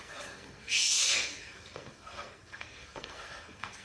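A short, sharp exhale about a second in, a breathy hiss with no voice in it, from someone working hard at exercise. Only faint breathing and movement sounds follow.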